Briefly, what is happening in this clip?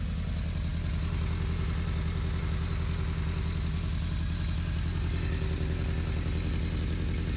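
Toyota 5S-FE 2.2-litre 16-valve inline-four idling steadily on its first run after an oil pump and timing belt job, with timing that checks out good and no leaks so far.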